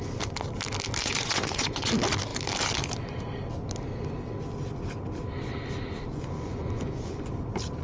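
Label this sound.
card pack wrapper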